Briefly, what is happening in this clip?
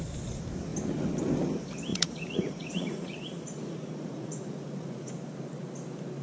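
Outdoor ambience by a pond: a steady low rush.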